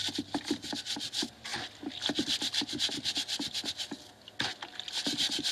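A stiff brush scrubbing the metal brake pad retaining clips in degreaser: rapid back-and-forth scraping strokes with two short pauses.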